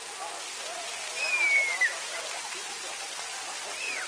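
Steady hiss of water spraying from splash-pad arch sprayers, with children's voices, and one loud high child's squeal that slides down in pitch about one and a half seconds in.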